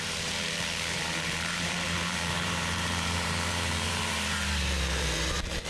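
Rotax 447 two-stroke engine of an ultralight trike running at full throttle on its takeoff run, the propeller buzzing steadily. Its pitch falls and it is loudest about five seconds in as the trike lifts off and passes close by.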